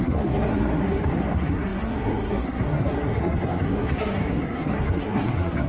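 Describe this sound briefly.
New York City Subway R160B train running at speed between stations, heard from aboard: a steady low rumble of steel wheels on the rails with faint clicks over the track.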